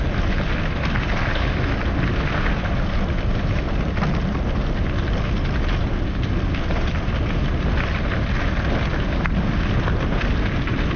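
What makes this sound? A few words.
wind noise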